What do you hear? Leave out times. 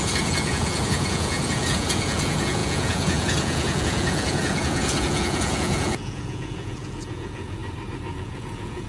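Heavy diesel engine running loudly.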